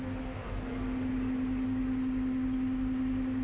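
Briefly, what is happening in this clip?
Forage harvester running steadily while chopping maize for silage.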